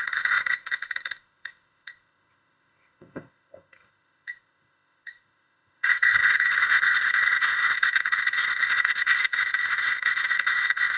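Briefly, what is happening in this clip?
Geiger counter clicking so fast, at about 5,000 counts per minute from radioactive thorianite, that the clicks merge into a dense steady crackle.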